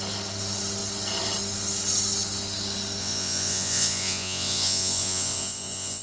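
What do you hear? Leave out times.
Steel knife blade being ground on the slowly turning wet stone of a Tormek T7 sharpener: a high scraping hiss in two long passes.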